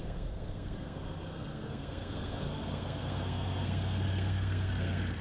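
An engine running steadily with a low hum, growing a little louder and then dropping back about five seconds in.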